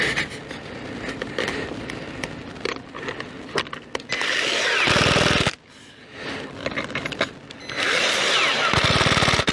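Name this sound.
impact driver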